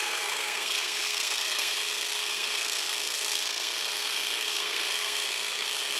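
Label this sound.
jigsaw, belt sander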